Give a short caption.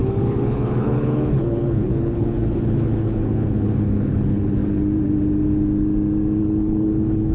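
Sportbike engine running under way.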